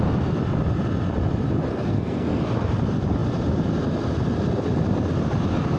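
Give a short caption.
Bajaj Boxer BM 125 X motorcycle's single-cylinder four-stroke engine running steadily under way at town speed, mixed with constant wind and road noise rushing over the microphone.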